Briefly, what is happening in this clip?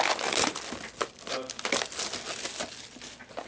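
Plastic shrink wrap crinkling and tearing in irregular rustles as it is pulled off a sealed trading card hobby box.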